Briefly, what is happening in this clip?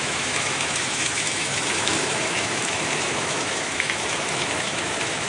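Torrential rain pouring down hard and steadily, a dense unbroken hiss.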